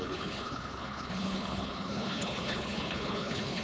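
Diesel engine of a working excavator running steadily, a low, even hum with a steady low tone that comes in about a second in.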